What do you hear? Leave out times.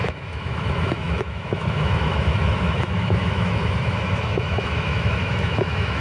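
Boeing 737 jet engines running on the runway: a steady turbofan rumble with a high whine over it, broken off abruptly and restarting several times.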